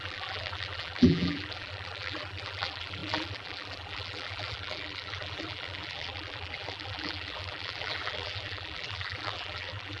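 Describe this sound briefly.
Pork and green beans sizzling as they stir-fry in a pan, with a steady hiss and a few knocks and scrapes of the spatula against the pan.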